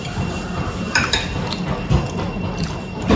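Metal forks and spoons scraping and clinking against glass plates and a glass bowl while scooping up leftover noodles, a few light, scattered clicks.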